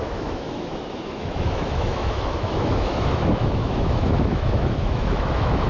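Wind buffeting the microphone over the steady wash of sea waves. The wind eases briefly about half a second in, then picks up again.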